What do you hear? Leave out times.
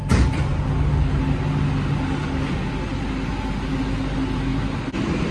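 Interior of a rubber-tyred Alstom NS-93 metro car running between stations: a steady rumble of the running gear with a low hum from the traction equipment.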